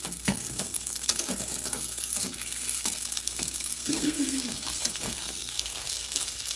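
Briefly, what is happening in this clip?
Butter melting and sizzling in a hot nonstick frying pan.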